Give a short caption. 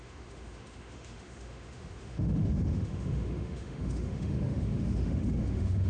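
Steady rain.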